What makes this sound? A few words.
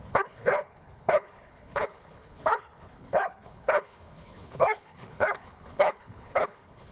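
dog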